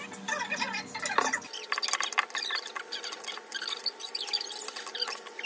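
Close-miked eating sounds: dense crackly chewing and mouth noises, with chopsticks and a spoon clicking and scraping as they stir curry and rice in a ceramic dish.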